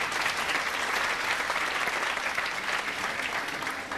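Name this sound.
audience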